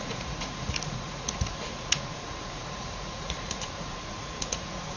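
Scattered clicks of a computer mouse and keyboard, about a dozen, a few in quick pairs, over faint hiss and a thin steady tone.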